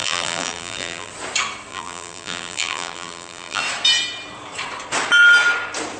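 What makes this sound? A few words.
spanner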